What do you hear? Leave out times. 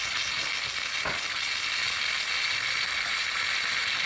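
Instant Pot steam release valve hissing steadily as pressurised steam vents through a paper towel held over it: a quick pressure release after pressure cooking.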